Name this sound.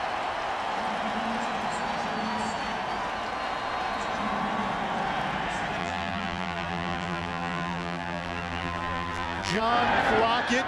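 crowd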